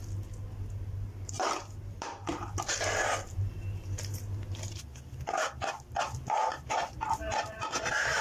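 Metal spoon scraping and knocking against a steel pan and plate as the cooked grated-potato mixture is scooped out. Irregular scrapes and clinks, busiest about two seconds in and again over the last few seconds.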